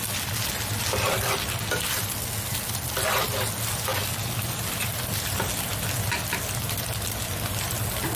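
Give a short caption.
Mung bean glass noodles with egg and vegetables sizzling steadily in a square copper-coloured pan.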